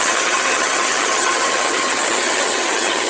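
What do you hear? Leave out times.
Stationary diesel engine driving a large circular saw blade, running steadily with a high whine.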